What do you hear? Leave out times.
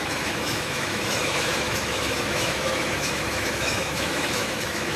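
Automatic tin-can conveyor and seaming machine running: a steady, fast mechanical clatter with metal cans rattling along the track, over a constant motor hum.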